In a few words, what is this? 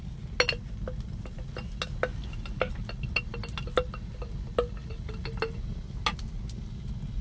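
frying pan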